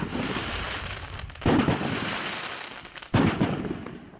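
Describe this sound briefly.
A 2-inch, 36-shot fireworks cake firing shell after shell.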